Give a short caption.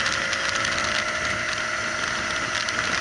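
Motorcycle on the move, heard from its own onboard camera: a steady rush of wind and road noise over a faint engine note that rises and falls gently with the throttle.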